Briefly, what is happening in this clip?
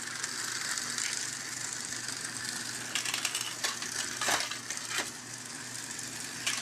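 Battery-powered toy cars running along flexible plastic track.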